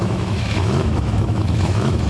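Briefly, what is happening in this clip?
Engine of a lifted 1940s Chevrolet mega truck on huge tires, driving through a mud bog.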